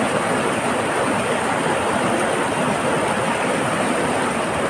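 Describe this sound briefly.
Shallow mountain river rushing over boulders and rapids: a steady, unbroken water noise.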